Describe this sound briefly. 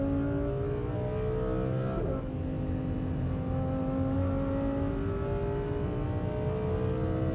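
Lamborghini Huracán Performante's naturally aspirated V10 on its stock exhaust, accelerating hard.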